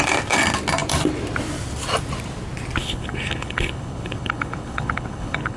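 Handling noise: a quick cluster of loud clicks and rustles in the first second, then scattered lighter clicks and taps as the test rig and camera are handled.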